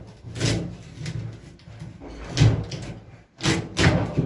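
A large kitchen knife chopping through a lobster onto a wooden cutting board: about six heavy knocks at irregular spacing, two in quick succession near the end.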